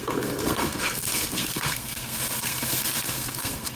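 Cardboard box and its packing being handled and opened: crinkling and rustling, with a few sharp clicks and knocks.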